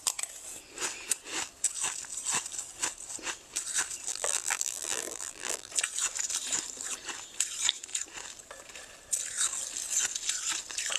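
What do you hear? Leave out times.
Metal spoon scraping and scooping thick freezer frost: a dense, continuous run of crisp crunching scrapes.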